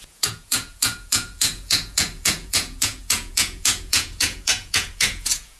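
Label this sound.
hammer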